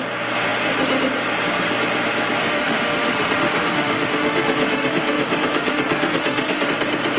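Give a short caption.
Metal lathe running, turning an old spur gear on a mandrel: a steady machine sound with a fast, even pulsing that starts suddenly and holds throughout.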